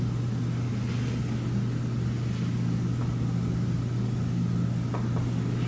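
Steady low hum under faint room noise, with a couple of faint soft ticks near the end.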